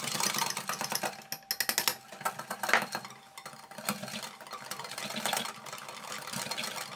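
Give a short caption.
Wire balloon whisk beating cake batter in a glass bowl, the wires clicking and scraping against the glass in a fast, uneven run, faint throughout.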